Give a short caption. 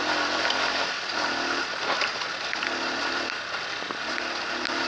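Hartford VR150's 150cc air-cooled single-cylinder engine running over a rough track, its note coming and going in short spells as the throttle is eased on and off.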